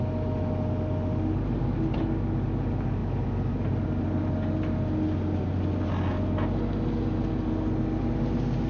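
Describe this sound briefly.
Mini excavator's diesel engine running steadily, with its hydraulics whining under load in tones that swell and fade as the boom and bucket move. A few brief knocks and scrapes come through as the bucket works the dirt.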